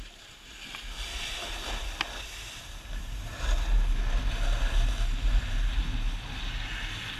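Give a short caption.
Wind buffeting a head-mounted camera's microphone while a snowboard slides and scrapes over packed, groomed snow.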